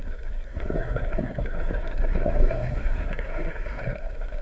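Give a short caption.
Muffled underwater noise through a camera housing: a constant low rumble of water and handling.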